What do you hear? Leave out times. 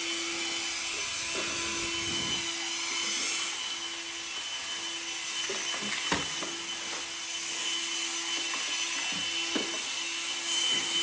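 Handheld leaf blower running with a steady whine over a rush of air.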